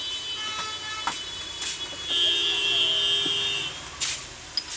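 A few sharp metal clinks of steel crimping-die segments being handled and seated on an A/C hose crimping press. A loud, steady, high-pitched horn-like tone sounds for about a second and a half midway.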